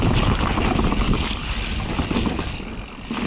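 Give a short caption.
Santa Cruz Nomad full-suspension mountain bike riding down a rough dirt singletrack: tyres rolling and crunching, with rapid rattling and knocking over bumps and wind buffeting the microphone.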